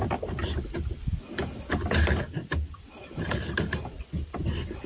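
Irregular knocks, clicks and rustling handling noise with low thumps, loudest in a sharp knock a little past two seconds in.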